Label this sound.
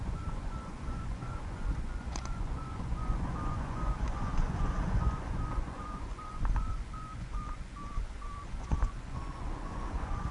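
variometer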